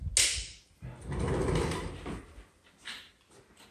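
A sliding cavity door being moved along its track: a short hiss, then a rushing scrape of about a second and a half.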